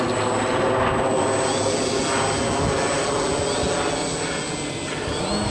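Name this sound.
RC plane motor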